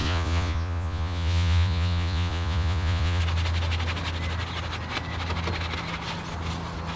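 Detailing brush scrubbing all-purpose cleaner over engine-bay parts, a fine, fast scratching over a steady low hum.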